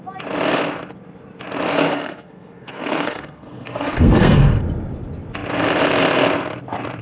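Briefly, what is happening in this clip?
Nissan sewing machine stitching slowly.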